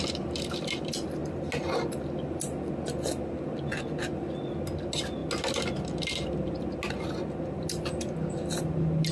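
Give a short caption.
Metal spoon clinking and scraping against a ceramic bowl while eating, with chewing and mouth sounds. These come as scattered sharp clicks and short noisy bursts over a steady low hum.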